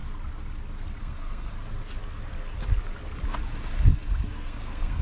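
Car driving slowly over a rough, waterlogged dirt road: a steady low rumble with a few thumps from bumps about two and a half to four seconds in.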